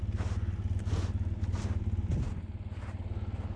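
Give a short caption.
Polaris Sportsman ATV engine idling steadily, with footsteps crunching in snow over it.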